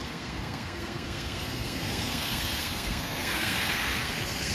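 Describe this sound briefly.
Outdoor ambience of a wet city street in light snow.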